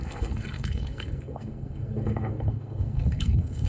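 Water sloshing and dripping in a plastic bucket as a gloved hand stirs it, with a few small splashes.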